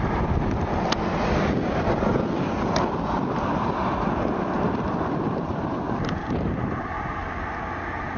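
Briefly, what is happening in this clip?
Wind buffeting the camcorder microphone.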